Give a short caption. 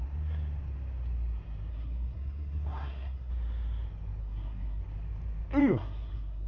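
Motorcycle engine running low and steady as the bike turns around.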